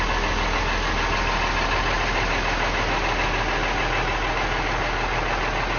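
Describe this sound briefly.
Diesel engine of a 1991 Ford L8000 truck idling steadily, growing slightly fainter over the stretch.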